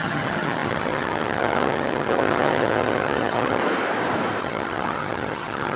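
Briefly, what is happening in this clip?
Airbus A320-family jet airliner's engines at takeoff thrust as it lifts off and climbs away.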